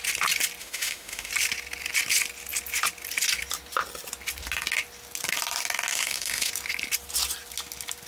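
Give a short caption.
Sawdust being pressed and rubbed by hand into a glue-coated felt hat and the hat handled over plastic sheeting and a sawdust bucket.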